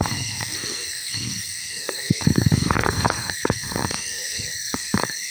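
Steady high-pitched insect chorus, with scattered sharp clicks and knocks that cluster about halfway through.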